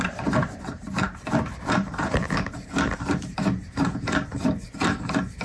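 Screwdriver turning a long screw into a toilet seat's plastic hinge bolt: a faint rasping scrape with each turn, about three a second.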